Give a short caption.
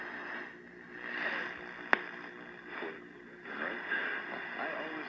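1959 Bulova Model 120 tube AM clock radio playing a faint, hissy broadcast voice through its small speaker.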